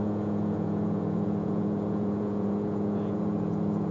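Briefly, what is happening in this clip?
Magni Orion M24 gyrocopter's engine and pusher propeller running at a steady cruise drone, heard inside the enclosed cabin.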